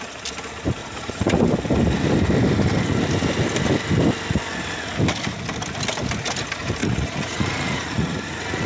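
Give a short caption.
Motorcycle engine running.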